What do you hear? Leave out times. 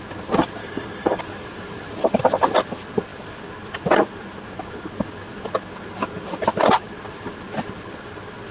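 Scattered handling sounds at a cutting mat: sharp taps and clicks as a metal ruler and tailor's chalk are picked up, moved and set down, with fabric rustling between them.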